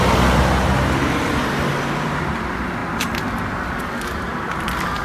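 A passing car: engine and tyre noise swelling about half a second in and fading away over the next few seconds, with a few light clicks near the end.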